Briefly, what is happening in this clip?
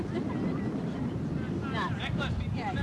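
Wind buffeting a camcorder microphone, a loud, steady low rumble.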